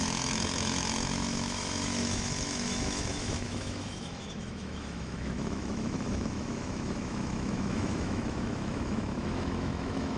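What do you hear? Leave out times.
Briggs & Stratton LO206 kart engine, a single-cylinder four-stroke, running at race pace, its note shifting with the throttle through the corners.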